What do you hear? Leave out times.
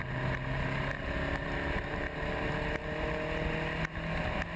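Spec Racer Ford race car's engine running hard at track speed. Its pitch climbs steadily several times as the car accelerates down the straights.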